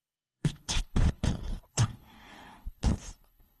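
Percussion clip played back from a Pro Tools session. Sharp, irregularly spaced drum-like hits mix deep thuds with brighter snaps, starting just under a second in.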